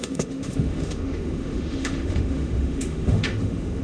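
Kitchen handling sounds: a few light clicks and knocks over a low rumble, then about four seconds in a sharper clink that rings briefly.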